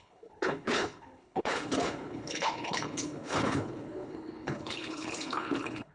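Two sharp clicks, then clinks and knocks over a steady rushing noise for about four seconds, which cuts off abruptly.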